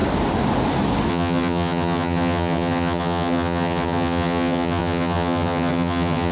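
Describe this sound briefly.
Steady rushing hiss of falling rain, unbroken and even throughout.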